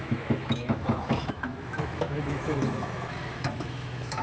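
Steel tea-stall utensils (cups, ladle and pans) clinking and knocking against each other and the pots as chai is made: rapid clinks in the first couple of seconds, then scattered ones, over a steady low hum.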